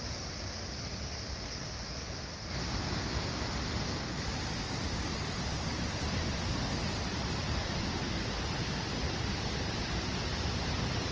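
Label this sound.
waterfall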